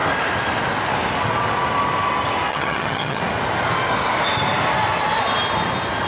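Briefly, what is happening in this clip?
Indoor volleyball rally in a large gym: the ball being struck now and then, over a steady mix of players' and spectators' voices.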